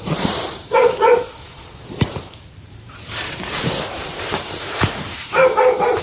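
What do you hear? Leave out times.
Dog barking in short bursts.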